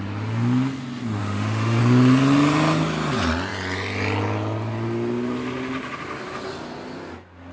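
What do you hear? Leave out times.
Pickup truck engines driving past and accelerating, revving up and down in several rising pitch sweeps.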